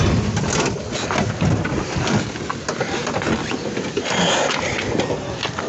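Scattered light clicks and knocks from hands working an old car's door and window glass, over a faint hiss of street noise.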